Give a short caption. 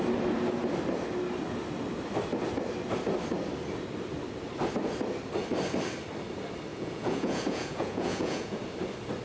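A freight train passing at speed.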